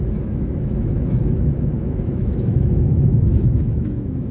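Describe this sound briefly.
Steady low rumble of a car's engine and tyres heard inside the moving car, with a few faint light clicks.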